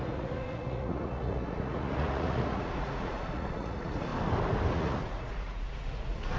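Small sea waves breaking at the shoreline and washing up over a coarse-sand beach, the foaming wash swelling and easing about four times, with wind rumbling on the microphone.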